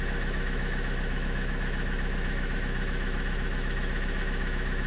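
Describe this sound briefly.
Kioti RX7320 tractor's diesel engine idling steadily just after a cold start at about zero degrees, heard from inside the closed cab.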